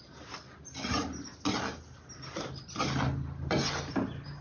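Metal spatula scraping and stirring a dry mix of roasted wheat flour, powdered sugar and whole fox nuts around a steel kadhai. The strokes are faint, repeated and slightly uneven, about two a second.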